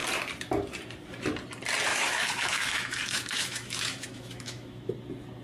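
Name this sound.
paper peeling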